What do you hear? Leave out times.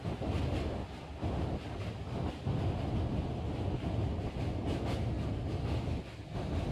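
Passenger train running on the track, heard from inside a coach: a steady low rumble and rattle of the wheels and carriage.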